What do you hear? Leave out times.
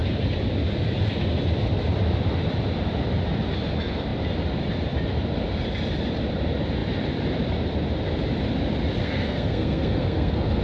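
Freight train cars rolling across a steel girder bridge: a steady, loud rumble and clickety-clack of wheels on the rails.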